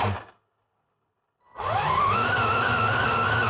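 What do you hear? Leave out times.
Electric track motors and gearboxes of an RC Ripsaw stunt tank whining as the tracks spin with the tank held in place.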